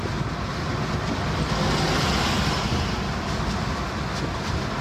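Steady road, wind and engine noise inside the cabin of a Tata Nexon at highway speed in sixth gear, growing a little louder about two seconds in as it passes a truck.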